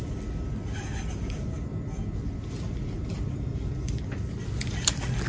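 Steady low rumble of store background noise, with a few faint clicks about four and a half seconds in.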